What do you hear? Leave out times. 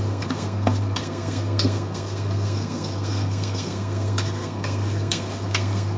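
A spoon stirring and scraping dry semolina as it toasts in a stainless steel pot, a dry rasping rustle with repeated strokes. Under it runs the steady low hum of the induction hob working at full power, pulsing regularly.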